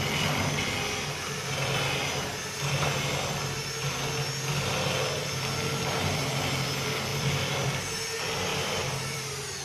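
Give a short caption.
Electric drill running steadily, driving the cutter of a mortise-lock jig into the wooden edge of a door to cut the pocket for a lock.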